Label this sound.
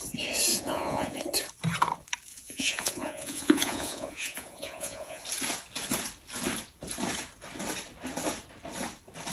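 plastic gloves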